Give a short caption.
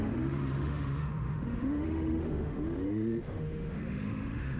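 ATV (quad bike) engines running and revving, their pitch rising and falling several times.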